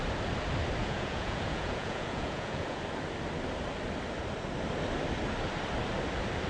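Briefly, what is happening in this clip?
River water spilling over a low concrete weir, a steady rushing noise.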